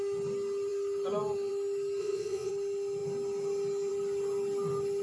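CNC router spindle running with a steady high whine while a small end mill cuts a slot through a coconut coir fibre composite board.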